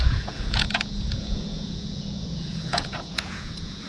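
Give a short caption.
Scattered knocks and clicks of an angler moving about on foot and handling a spinning rod and reel.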